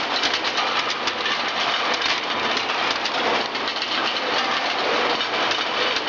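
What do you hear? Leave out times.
Skew rolling machine running with a steady mechanical din, while steel balls roll down a steel chute and drop into a drum of balls, making a dense stream of small metallic clicks and knocks.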